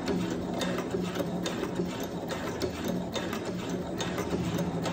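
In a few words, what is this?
sewing machine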